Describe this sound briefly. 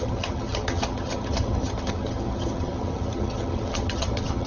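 Tarot cards being shuffled by hand: a long run of quick, irregular card clicks over a steady low hum.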